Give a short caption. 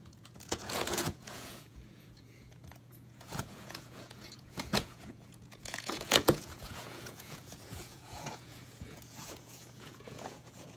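Rummaging in a cardboard shipping box: packing material rustling and crinkling, cardboard scraping, and scattered sharp knocks and clicks.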